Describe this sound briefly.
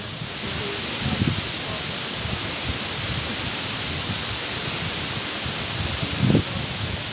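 The Mumlava waterfall's steady rush of falling water, with a few brief low thumps.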